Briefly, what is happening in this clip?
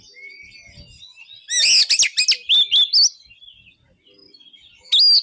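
Oriental magpie-robin (kacer) singing vigorously.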